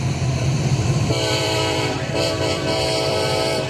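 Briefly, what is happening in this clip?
Norfolk Southern diesel freight locomotives running with a steady low drone as the train works around the curve.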